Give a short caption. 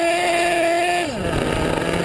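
HPI Savage radio-controlled monster truck's engine running and revving up and down as the truck drives.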